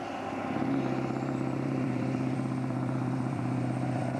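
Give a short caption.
Diesel engine of a loaded log truck and trailer running under load.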